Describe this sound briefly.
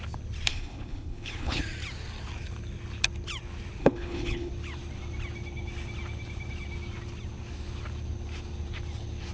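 Handling noise from a fishing rod and baitcasting reel held close to the microphone, over a steady low outdoor rumble.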